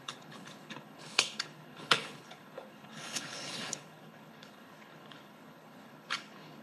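Utility knife blade scoring thin vacuum-formed plastic: scattered sharp clicks and ticks, with one longer scraping drag of the blade about two and a half seconds in.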